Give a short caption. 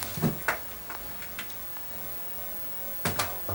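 A cat rummaging among things on a bookcase shelf: scattered rustles, light taps and knocks that come in short clusters.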